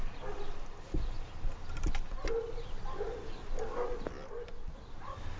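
A dog barking, several short barks, over a steady low rumble and a few sharp knocks from the handheld camera being moved about.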